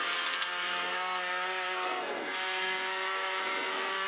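Renault Clio V1600 rally car's engine running flat out at steady high revs, heard from inside the cabin over a hiss of road noise.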